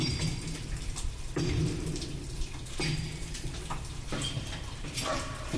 two maintenance workers fixing a broken pipe, discussing their work, one of them heard of hearing, not saying much, the other talking a bit gibberish and cursing